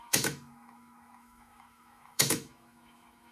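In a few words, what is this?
clack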